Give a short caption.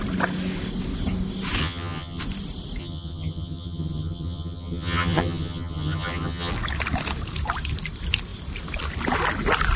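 Kayak paddle strokes in calm river water.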